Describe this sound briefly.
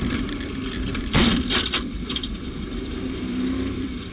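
Off-road vehicle engine running under load.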